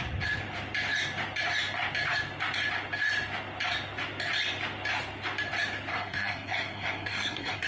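Wooden pestle pounding som tam in a mortar, a steady rhythm of knocks about two a second, while a spoon turns and taps the salad in the bowl.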